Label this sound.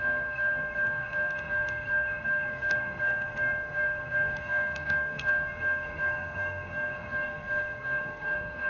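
crossing bell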